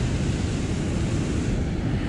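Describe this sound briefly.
Steady rushing noise of wind buffeting the microphone over the running water of a dam's spillway current.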